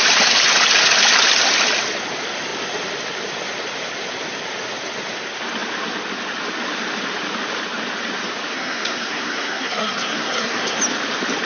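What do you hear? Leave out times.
Water running loudly and steadily, like a stream or a pouring flow.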